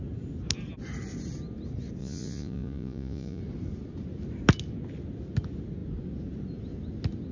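A volleyball being hit: four sharp smacks over a steady low rumble, the loudest a little over halfway through.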